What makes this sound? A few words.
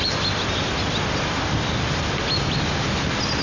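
bird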